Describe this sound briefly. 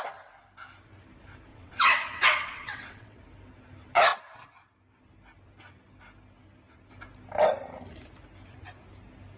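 Pit bull–type dog barking.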